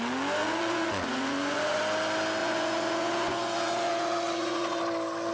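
Toyota GR Supra doing a burnout: the engine revs climb, dip briefly about half a second in, then hold steady at high revs over the noise of the spinning rear tyres, and fall away suddenly near the end.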